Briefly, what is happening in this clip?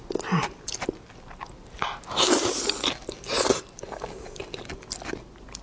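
Close-miked eating: chewing and wet mouth sounds of someone eating spicy braised pig brains, with several louder, longer bursts spread through.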